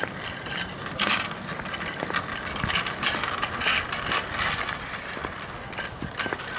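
Footsteps of a person walking on a concrete sidewalk: irregular clicks and scuffs with a light hiss, and one sharp, louder click about a second in.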